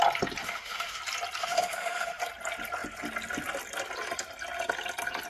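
Water pouring steadily into a clear plastic coffee-machine water reservoir. It starts abruptly and keeps going until near the end.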